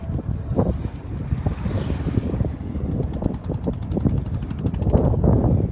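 Wind buffeting the microphone of a bicycle being ridden, over a low rumble from the road. From about halfway in, a rapid, even ticking, like a bicycle freewheel while coasting.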